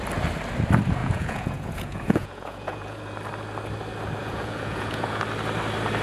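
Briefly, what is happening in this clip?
Jeep Cherokee Trailhawk SUV driving on a dirt and gravel trail: tyres crunching and popping over small stones.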